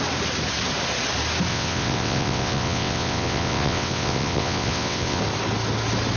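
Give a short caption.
Engine of a Thai longtail boat running steadily under way, a low drone beneath wind rushing over the microphone and water noise.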